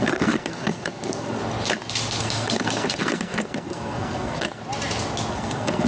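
Scattered sharp cracks and snaps, a dozen or so at irregular intervals, over a faint steady low hum.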